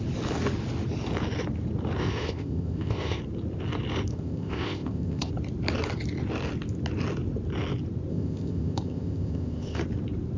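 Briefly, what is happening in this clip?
Person chewing crunchy Cinnamon Toasters cereal (off-brand Cinnamon Toast Crunch).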